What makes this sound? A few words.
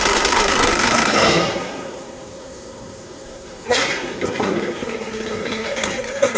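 rock drill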